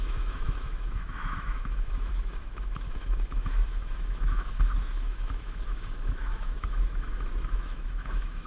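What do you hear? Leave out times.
Toboggan runners sliding and scraping over packed snow, with wind rumbling on the helmet or sled camera's microphone.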